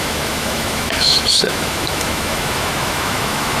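Two faint metallic clicks about half a second apart as the connecting rod of a Kawasaki KX125 two-stroke is rocked forward and back on its crank pin, with a short hiss between them. The clicks are the free play of a worn lower rod bearing.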